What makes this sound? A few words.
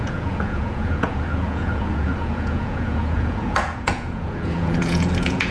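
egg cracking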